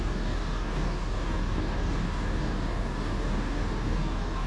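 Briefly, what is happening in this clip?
Helicopter in cruise flight heard from inside the cabin: the rotor and engine make a loud, steady, unbroken drone, with a faint steady whine riding above it.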